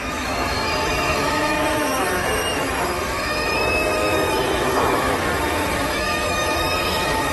Symphony of Groans, Spreepark abandonned fun fair
Ghosts in the former East Berlin fun fair now derelict and overgrown. The magnificent and colourful big wheel is turning. How I don know - maybe wind, maybe a test of old machinery. The whole ground is private and enclosed but there are inviting holes in the fencing
Berlin, Germany, 10 December 2011, 13:45